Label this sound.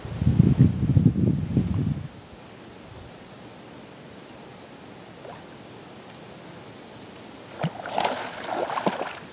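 water splashing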